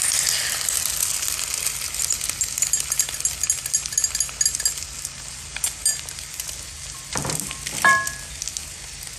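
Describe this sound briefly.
Eggs frying in oil in a nonstick pan: a steady sizzle full of small crackles and pops that slowly grows fainter.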